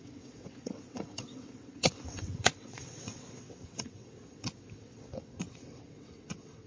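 Pickaxe striking and scraping dry, stony earth while digging a hole: a string of sharp, irregular knocks, about one or two a second, the loudest two a little after one and a half seconds in.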